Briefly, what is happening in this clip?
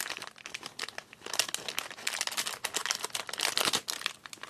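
Plastic blind-bag packet of a Thomas & Friends Minis toy crinkling and rustling as hands open it and pull it about.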